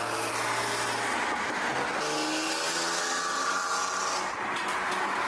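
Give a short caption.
Car driving at speed on a highway: a steady engine drone under road noise.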